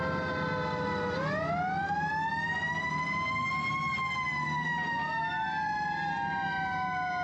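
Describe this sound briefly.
Several mechanical fire-truck sirens winding up and coasting down, overlapping.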